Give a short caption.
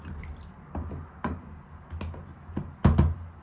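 A spoon stirring a simmering Brussels sprout and vegetable stew in a stainless-steel pot.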